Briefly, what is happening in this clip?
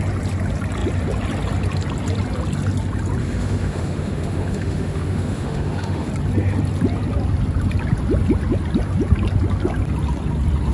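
Steady rushing of water, with a low steady hum underneath.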